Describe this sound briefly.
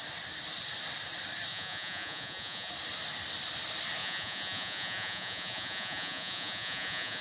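Steam locomotive hissing as it approaches, a steady loud hiss of escaping steam that grows a little louder.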